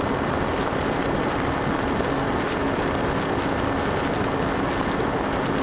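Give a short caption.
Onboard audio from an FPV model aircraft: the electric motor and propeller drone steadily under a rush of wind noise, with a thin constant high whine above it.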